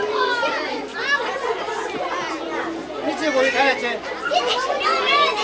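A crowd of young children talking and calling out at once, many high voices overlapping in a busy chatter.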